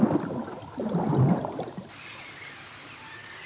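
Low, murky underwater wash of moving water. About one and a half seconds in, it cuts abruptly to a steady, high-pitched insect trill, which is the louder of the two sounds.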